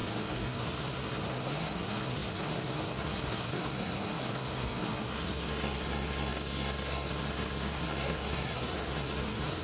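Single-engine Cessna's piston engine and propeller droning steadily, heard inside the cabin with a rushing air noise; the tone shifts a little about halfway through.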